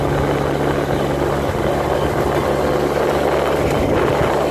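Large fishing boat's big inboard engine running steadily under way, a continuous low hum with a rushing hiss over it.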